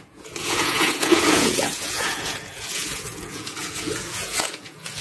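Crinkly clear plastic packing stuffing rustling and crackling as it is handled and pulled out of a nylon bag, with a few sharp clicks near the start.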